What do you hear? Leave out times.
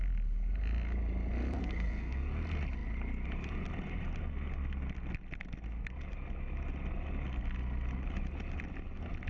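Pit bike's small single-cylinder engine revving up and down continuously as it is ridden around a dirt motocross track, heard from a camera mounted on the bike, with heavy low rumble throughout.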